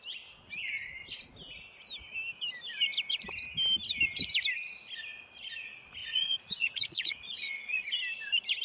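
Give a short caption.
A chorus of small birds chirping and twittering, many short quick notes overlapping. It starts abruptly after near silence and carries on without a break.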